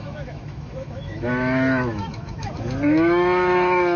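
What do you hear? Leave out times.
Cows mooing.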